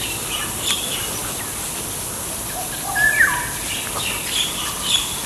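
Wild birds calling in the trees: a scatter of short, high chirps, with a slightly louder call a little past the middle that drops in pitch, over a steady outdoor background hiss.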